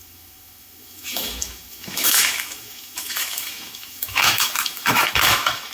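Crunching and crackling sounds: a few soft ones at first, then a louder cluster of sharp crunches near the end.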